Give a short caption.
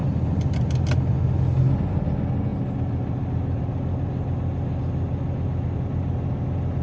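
Heavy truck's diesel engine running steadily, heard from inside the cab, while the air compressor builds brake-system pressure toward governor cutout.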